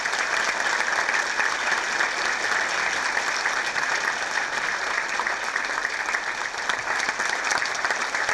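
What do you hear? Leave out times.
Large audience applauding steadily.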